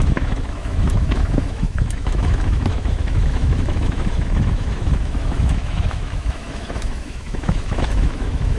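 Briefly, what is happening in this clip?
Wind buffeting the microphone of a rider-mounted camera as a mountain bike descends a dirt trail at speed, a steady heavy rumble with scattered sharp knocks and rattles from the bike going over bumps.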